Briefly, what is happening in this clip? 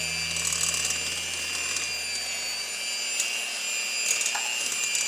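Electric hand mixer running steadily with a high motor whine, its wire beaters whisking softened butter in a bowl.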